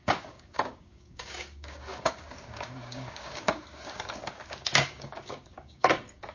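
Clear plastic toy packaging crinkling and clicking as an action figure is worked out of it, with several sharp knocks spread through.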